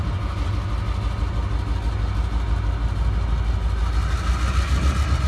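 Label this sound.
diesel locomotive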